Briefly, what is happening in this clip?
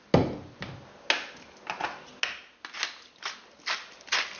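Salt and pepper being ground over a bowl of beaten eggs.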